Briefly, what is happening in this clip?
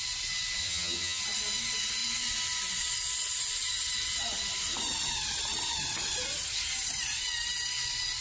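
LEGO Mindstorms NXT robot car's servo motors and gear trains driving it across a tiled floor: a steady high mechanical whine with gear noise.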